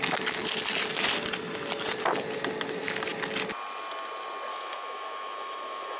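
Masking paper, plastic sheeting and tape crinkling and rustling as they are pulled off by hand, with one sharp snap about two seconds in. It becomes much quieter a little past halfway, leaving only faint rustling.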